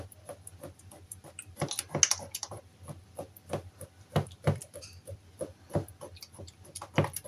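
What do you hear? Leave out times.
A wooden skewer repeatedly jabbed into a raw turkey fillet on a glass cutting board.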